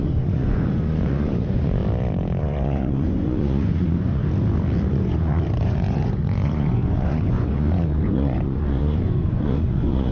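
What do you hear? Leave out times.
A racing pit bike's small engine heard from on board, revving up and down continuously as the rider accelerates, brakes and shifts through the corners of a dirt track.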